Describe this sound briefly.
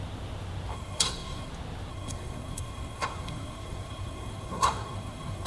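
Light metallic clicks and clinks of a stock exhaust nut being threaded by hand onto a cylinder-head stud against the header flange.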